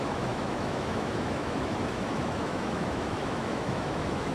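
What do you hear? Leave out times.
Steady rush of a fast-flowing, snowmelt-fed river.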